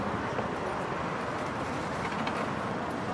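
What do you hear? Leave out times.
Steady rushing noise of road traffic on a multi-lane city street, even in level throughout with no sharp knocks.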